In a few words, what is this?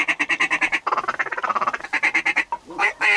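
duck call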